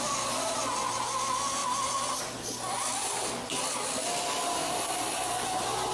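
Small electric drive motors of a student-built robot vehicle whining steadily as it drives, with a sharp click about three and a half seconds in.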